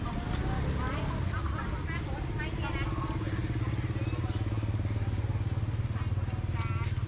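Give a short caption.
Busy market street ambience: scattered chatter of vendors and shoppers over a steady low rumble of motorbike engines running in the lane.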